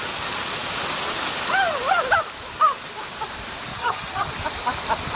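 Waterfall pouring down beside the path: a steady, loud rush of falling water. A few short high-pitched sounds cut through it about one and a half seconds in.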